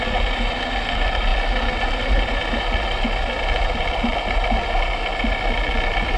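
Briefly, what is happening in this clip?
Steady mechanical whir of small motors running continuously, with a low tone that shifts up and down in pitch now and then.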